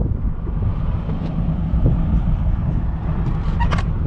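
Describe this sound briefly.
Tour bus running with a low, steady rumble.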